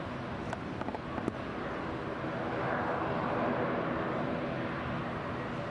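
Jet engines of a Corendon Airlines Boeing 737 running at low taxi power as the airliner taxis past: a steady jet rumble and whine that grows a little louder about two and a half to three and a half seconds in, as the aircraft comes nearest.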